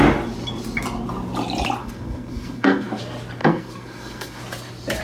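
Drinking glasses set down on a small table: three sharp knocks, one just after the start and two about three and four seconds in.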